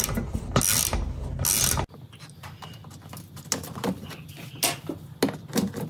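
Ratchet wrench turning out the undertray screws, a burst of ratchet clicks on each stroke about once a second. About one and a half seconds in this gives way to quieter scattered clicks and snaps as plastic push-pin clips are worked out of the splash shield.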